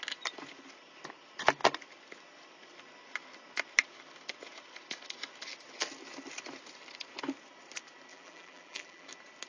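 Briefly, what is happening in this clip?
Irregular clicks, clinks and knocks of hand tools working on leather boots being taken apart, over a faint steady high tone.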